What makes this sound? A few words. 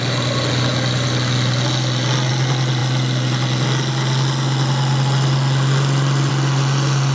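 tractor engine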